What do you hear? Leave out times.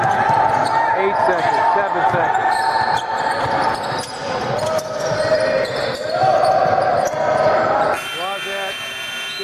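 Basketball game in a large gym: a ball bouncing on the hardwood and players' and spectators' voices calling out, with the hall's echo.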